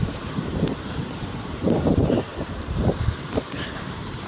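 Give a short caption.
Wind buffeting the microphone, with irregular low thuds of footsteps and handling of the camera while walking quickly.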